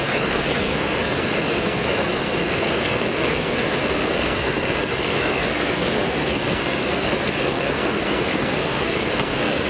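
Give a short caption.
Engine and pusher propeller of a weight-shift trike ultralight running steadily in cruise flight, a loud, even drone that doesn't change.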